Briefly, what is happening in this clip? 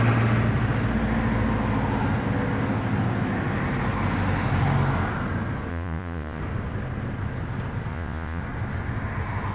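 Air-cooled Deutz F4L912 four-cylinder diesel of an Otokar M-2000 minibus, heard from inside the cabin while driving, very noisy.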